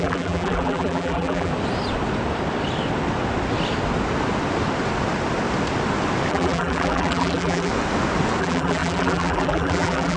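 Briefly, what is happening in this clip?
Stream water rushing over rocks in rapids, a steady loud wash.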